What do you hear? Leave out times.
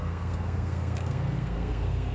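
Street traffic.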